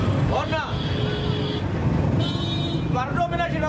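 Street traffic noise with motor vehicles running past as a steady background, with a few brief tonal sounds in the first half. A voice starts speaking about three seconds in.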